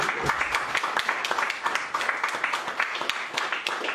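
Audience applauding: many hands clapping, starting suddenly and keeping up steadily.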